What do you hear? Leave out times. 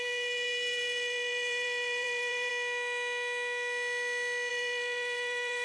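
Volunteer fire station's alarm siren winding up.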